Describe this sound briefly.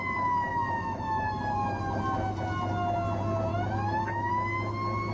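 Fire truck siren.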